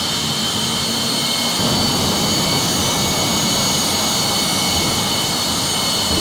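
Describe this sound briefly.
A gas-turbine engine running steadily.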